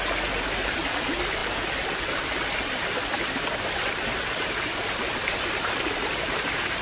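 Waterfall cascading over rocks: a steady, even rush of water with no rise or fall.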